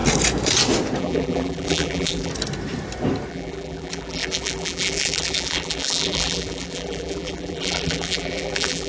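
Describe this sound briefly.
A small knife blade slitting open a paper envelope: scattered short scrapes and clicks.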